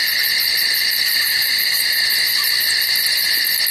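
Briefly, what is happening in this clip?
A steady, high-pitched night insect chorus, chirring with a fast even pulse.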